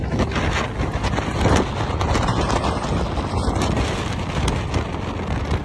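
Typhoon wind buffeting the phone's microphone, a loud, steady rumble with a stronger gust just under two seconds in, over storm surf.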